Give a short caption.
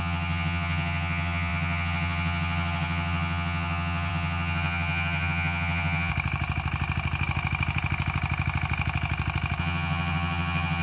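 Rotary tiller's engine running steadily while its blades work plant residue into the soil.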